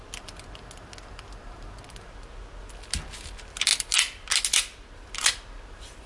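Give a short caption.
Bench handling sounds as brown clay in a plastic bag is cut with a razor scraper.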